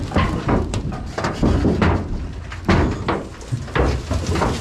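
Irregular knocks, clanks and scrapes from a rusted sheet of corrugated roofing tin being held up and shifted, mixed with rustling of dry grass as a snake is grabbed from under it.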